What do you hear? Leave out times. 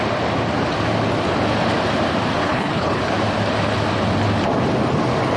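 Steady wind buffeting the microphone over river water, with the low, steady hum of a small workboat's engine running as it holds against the mooring pontoon. A few brief knocks.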